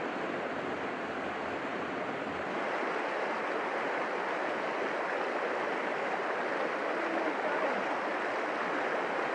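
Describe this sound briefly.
A shallow, rocky mountain creek rushing over stones in riffles, a steady wash of water noise.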